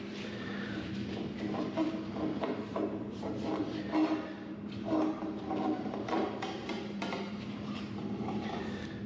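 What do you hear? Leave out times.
Irregular metal clanks and taps as a stainless steel measuring rod knocks against the manway rim and shell of a bulk milk tank, over a steady hum.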